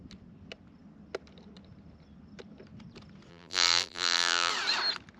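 Cordless drill driving a screw into a wooden bird house: a short burst about four seconds in, then a longer run of about a second. A few light clicks come before it.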